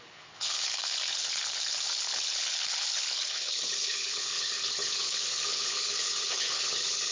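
Hot oil in a kadai sizzling as manathakkali berries fry with dried red chillies. It is a steady, dense sizzle that starts suddenly about half a second in and stops abruptly about a second before the end.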